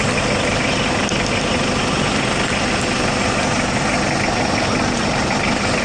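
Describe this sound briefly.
A 4x4's engine idling steadily, with a few faint clicks.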